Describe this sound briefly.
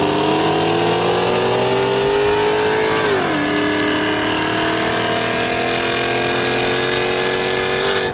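Two V8 cars, a Ford Mustang GT 5.0 and a Mercedes E55 AMG, racing at full throttle: the engine note climbs steadily in pitch through each gear and drops sharply at each upshift.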